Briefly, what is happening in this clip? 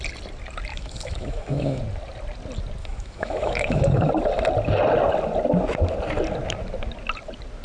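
Water heard underwater.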